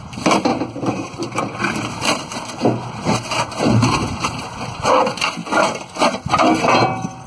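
Exhaust tip being worked loose from a rusted muffler with hand tools: a run of irregular cracks, scrapes and clanks of corroded metal, busiest about four and a half to six and a half seconds in.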